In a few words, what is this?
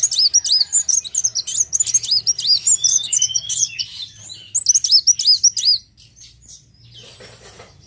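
sunbird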